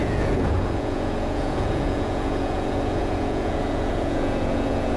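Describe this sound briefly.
Steady hum of a C151 metro train's equipment inside the carriage, standing at a platform.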